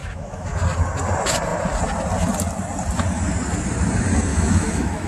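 Road traffic noise, a steady rushing that builds about half a second in and eases near the end, with a couple of faint clicks.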